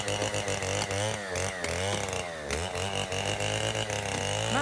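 Chainsaw cutting through a log for firewood, its engine pitch rising and falling over and over as it revs and bogs in the cut.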